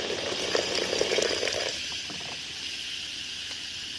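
Boiling water pouring in a stream from an electric hot-water dispenser onto mulberry leaves in a ceramic bowl, splashing until it stops about two seconds in. A steady hiss carries on after the pour.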